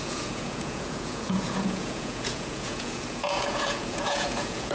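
A few light clicks and clinks as a plastic brake-fluid bottle is capped and set down on a workbench. The loudest, slightly ringing clinks come about three and a half seconds in, and there is a sharp click near the end.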